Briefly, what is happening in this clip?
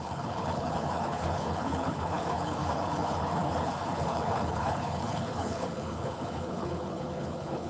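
Used-oil burner stove running, its blue flame and forced-air blower making a steady rushing noise with a low hum underneath.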